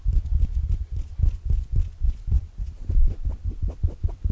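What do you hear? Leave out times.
Hand sounds close up on a microphone: fingers fluttering and brushing in a fast, soft patter, over a low rumble of hands moving air at the mic. The patter swells and fades in waves.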